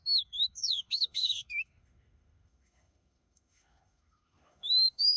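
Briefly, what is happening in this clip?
Oriental magpie-robin singing.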